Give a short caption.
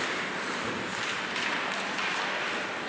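Ice hockey rink game sound: a steady wash of skates and sticks on the ice with spectators' voices.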